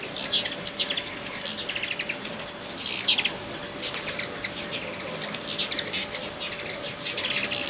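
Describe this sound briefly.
Ruby-throated hummingbirds chattering and chipping in quick, high-pitched bursts as they chase one another around nectar feeders.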